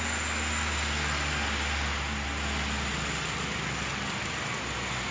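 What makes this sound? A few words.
road traffic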